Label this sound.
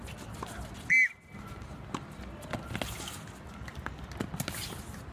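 whistle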